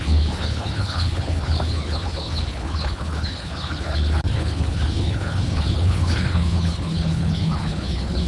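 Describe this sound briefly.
Birds calling: many short, high chirps repeated again and again.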